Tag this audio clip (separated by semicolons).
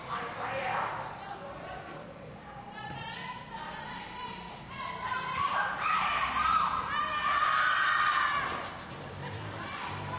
Basketball; Kids; School; Outdoors; Playing; Crowds; Ambience